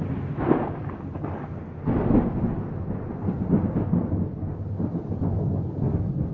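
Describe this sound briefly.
Thunder.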